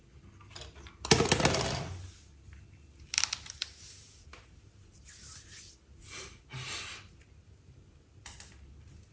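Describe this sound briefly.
Small plastic bottle knocked over and handled by a cat.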